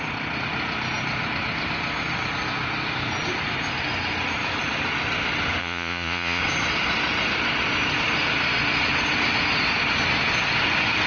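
Mercedes-Benz Torino MD bus rolling slowly forward without braking, its Meritor brakes making a noise like a tortilla machine over the running engine. The sound grows gradually louder as the bus approaches.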